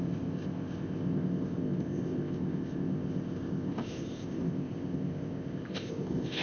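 Car cabin noise while driving slowly through deep fresh snow: a steady low rumble of engine and tyres. A steady hum joins about a second in and stops near the end, and a couple of faint ticks come near the end.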